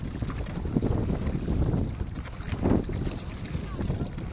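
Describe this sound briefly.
Wind rushing over the microphone aboard a multi-oared Venetian rowing boat under way.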